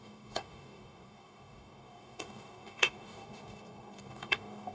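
Paper cut-outs being handled and set down on a journal page: a few light, sharp taps and rustling clicks, the loudest about three seconds in, over a faint steady hum.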